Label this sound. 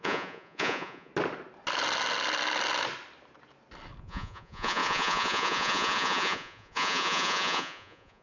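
impact driver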